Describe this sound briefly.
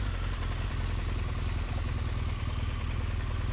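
Motorcycle engine running steadily on the move, with a dense rushing noise over it.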